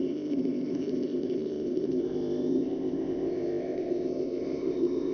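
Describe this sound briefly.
Traxxas TRX-4 High Trail RC crawler's electric motor and geared drivetrain whining as it crawls over rocks.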